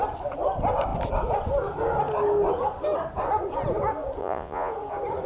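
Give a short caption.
A dog whining and yelping with excitement.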